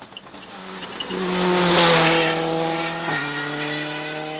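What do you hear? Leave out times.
Rally car engine at full throttle, growing louder as it approaches, passing close with its pitch falling.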